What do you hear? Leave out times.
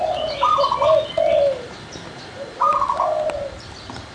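Caged doves cooing, a zebra dove (perkutut) among them: short bubbling coo phrases repeat again and again, with several birds calling in turn.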